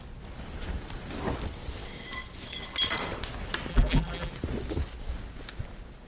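Steel chainsaw chain links clinking and rattling as a loose chain is handled on a concrete floor, with the sharpest clinks about three seconds in and a dull thump about a second later.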